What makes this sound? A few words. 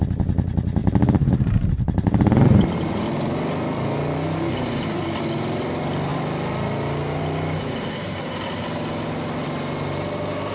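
car engine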